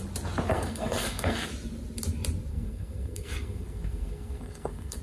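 A Samsung UE43TU7020 LED TV giving faint, irregular clicks, about a dozen scattered sharp ticks with a short stretch of crackly static. This is the intermittent static-and-click noise the TV sometimes makes.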